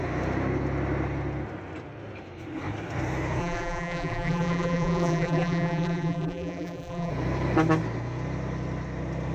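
Scania 113's six-cylinder diesel engine pulling away, heard from inside the cab with the window open; its note drops away briefly about 1.5 and 6.5 seconds in and picks up again at a new pitch, as with gear changes.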